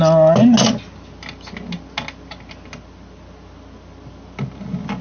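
Small metallic clicks and taps of calipers and a brass cartridge being handled at a reloading bench, with a short hum of a voice at the start. A loud cluster of clicks comes about half a second in, then scattered taps, and more clicking and knocking near the end as the round is set into the reloading press.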